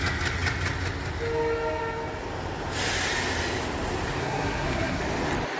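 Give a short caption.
ALCO WDG-3A diesel locomotive's 16-cylinder engine chugging under load as it pulls an express train away.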